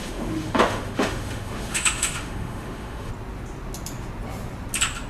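Computer keyboard typing: a few short runs of light key clicks while a search is typed in. Two brief rising squeaks come about a second in.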